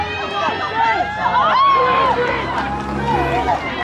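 Several voices shouting and calling over one another at a field hockey match, the loudest, high-pitched shout coming about two seconds in.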